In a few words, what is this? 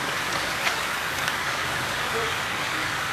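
ambient noise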